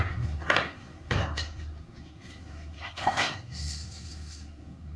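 A few faint, scattered knocks and rubs from hands handling a 3D-printed plastic RC car body.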